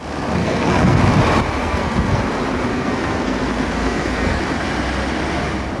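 Road traffic on a busy multi-lane street: a steady wash of passing vehicles, fading in just after the start, with a louder swell about half a second in.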